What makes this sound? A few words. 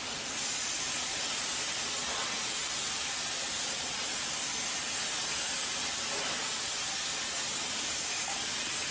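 hair dryer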